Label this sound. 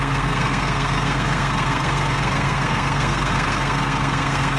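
diesel truck engine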